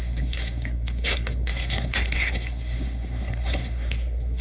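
Pokémon trading cards being handled: faint light taps and rustles, the sharpest about two seconds in, over a steady low hum.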